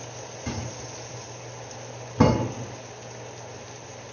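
Chicken strips, peppers and onions sizzling steadily in a frying pan on the stove. A faint knock comes about half a second in, and a louder sharp knock near the middle.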